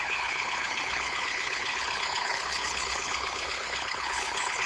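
Engine running steadily as a toy tractor drives, an even unbroken running sound with a faint steady whine.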